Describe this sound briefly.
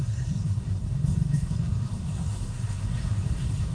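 Steady low motor hum.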